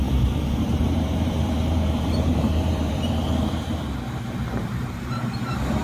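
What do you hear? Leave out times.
Heavy diesel engine of an excavator loading a dump truck, running continuously, its note rising and falling as the load changes.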